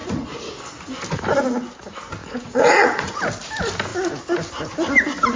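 Three-week-old Labrador retriever puppies whimpering and squeaking in many short yips that rise and fall in pitch, with one louder noise about three seconds in.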